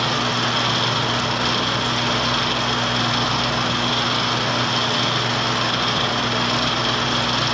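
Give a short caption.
Steady mechanical whir of a film projector running, with a constant hum and a high whine that never change.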